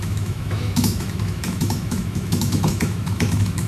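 Typing on a computer keyboard: a quick, irregular run of keystrokes as a password is entered.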